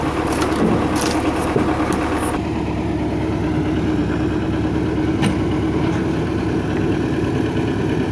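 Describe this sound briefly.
Tractor engine idling steadily. Over it, wooden slabs and boards clatter as they are thrown off the trailer onto a pile.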